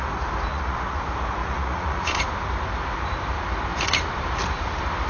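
Class 66 diesel-electric freight locomotive approaching from far off, heard as a faint, steady low rumble. Four short, sharp high clicks come through it.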